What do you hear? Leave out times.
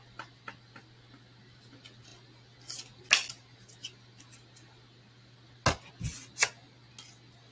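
A string of sharp clicks and taps.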